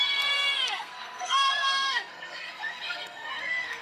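High-pitched shrieks and yells from a group of teenagers, with two long held screams that each drop in pitch at the end, the second one the loudest, then scattered calls and chatter.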